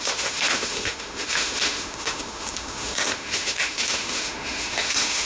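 Padded paper mailer envelope rustling and crinkling as it is handled and turned over, in short irregular crackles.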